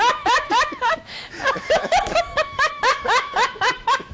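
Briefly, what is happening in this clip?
A woman laughing helplessly in long fits of quick, rhythmic peals.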